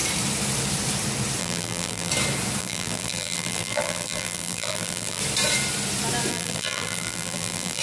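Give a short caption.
Soup cooking in pots on a gas stove: a steady hiss over a low hum.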